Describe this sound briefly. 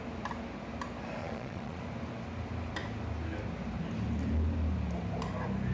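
Restaurant background of voices, with metal chopsticks clicking against the tray and dishes a few times.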